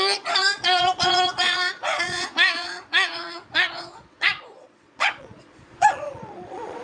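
A man imitating two dogs fighting with his voice: quick runs of barks and yelps, thinning to a few single yelps in the second half.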